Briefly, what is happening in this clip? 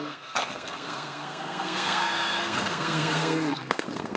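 Rally cars driven flat out, one after another: engines revving hard, their pitch climbing and dropping again and again through gear changes and braking.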